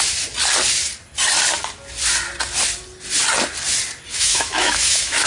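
Stiff stick broom scraping across a fresh cement surface in repeated short strokes, about one and a half a second.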